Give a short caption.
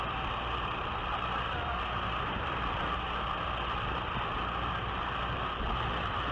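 Biplane engine and propeller running steadily in flight, with a constant rush of wind over the wing-mounted microphone.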